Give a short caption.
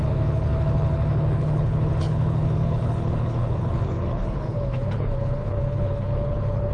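A Peterbilt semi truck's diesel engine, heard from inside the cab, runs steadily as the truck rolls in traffic.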